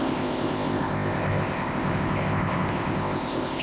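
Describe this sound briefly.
Aquarium pump running: a steady mechanical hum under an even hiss.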